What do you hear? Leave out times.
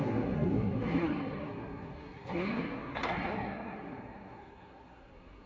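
Cut steel C-profiles clanging against each other and the floor.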